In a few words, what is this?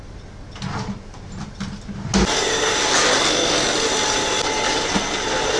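vacuum cleaner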